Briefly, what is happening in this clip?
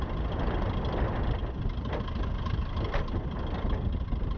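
Piper Cub's engine and propeller running steadily just overhead, mixed with heavy wind rumble on a camera riding on a moving car.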